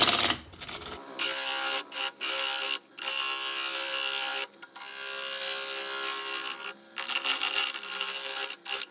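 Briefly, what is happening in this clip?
Turning tool cutting into a wood-and-resin disc spinning on a lathe: a hissing, scraping cut that comes in bursts as the tool is pressed in and eased off.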